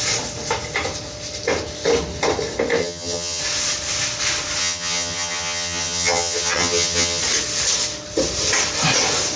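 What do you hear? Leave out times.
Green scouring pad rubbing across the enamel top of an electric stove in a faint, steady scrubbing, with scattered light clicks and knocks.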